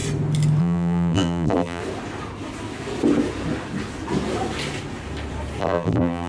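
Metal tool scraping and clinking against a cleaver's steel tang clamped in a bench vise, over a low hum that stops about one and a half seconds in. A string of sharp knocks follows, the loudest just after the hum stops and a quick cluster of three near the end.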